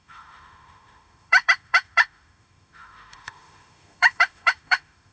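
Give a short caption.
Turkey calling.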